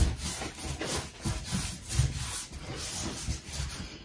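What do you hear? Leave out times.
Dough being rolled out thin by hand on a work surface: soft, irregular rubbing strokes with short pauses.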